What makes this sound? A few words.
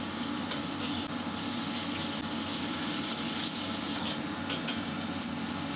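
wok frying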